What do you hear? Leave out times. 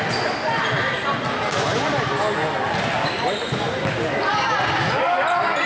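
Volleyball rally in a gymnasium: players' and spectators' shouts and calls echoing in the hall, with thuds of the ball being served and hit.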